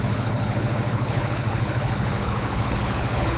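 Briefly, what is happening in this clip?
1974 AMC Javelin engine idling steadily, its exhaust running through turbo mufflers.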